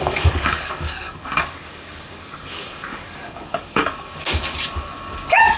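Petit Basset Griffon Vendéen playing with a toy hamster's plastic run-around ball: scuffling, paw taps and knocks of the ball, then a short sharp bark near the end.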